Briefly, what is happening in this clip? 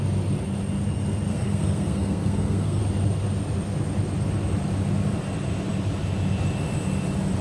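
Floatplane's engine and propeller running steadily, heard from inside the cabin while the plane lands and runs across the water.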